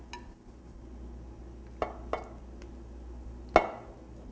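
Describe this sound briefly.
A spatula scraping and knocking against a glass mixing bowl while a potato mixture is emptied out, with scattered clinks.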